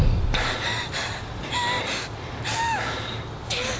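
A young man gasping for breath in several sharp, ragged breaths about once a second, some with a brief voiced catch. At the start, the tail of a deep rumbling boom fades out.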